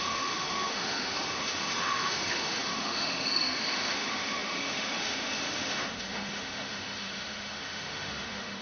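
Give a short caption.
Rear-loading garbage truck's compactor working a load of bags: engine running.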